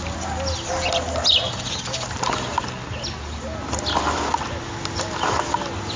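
Small birds chirping, short high notes falling in pitch, over a row of short, evenly repeated lower notes and a few light clicks.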